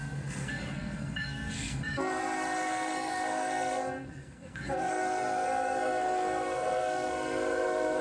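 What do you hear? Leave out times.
Diesel freight locomotive's air horn blowing a series of blasts with short breaks between them.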